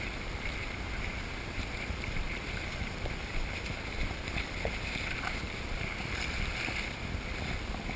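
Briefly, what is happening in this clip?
Steady outdoor rushing noise with a low rumble, like wind on the microphone, with scattered light clicks and rustles from walking through grass and brush carrying a VHF tracking antenna.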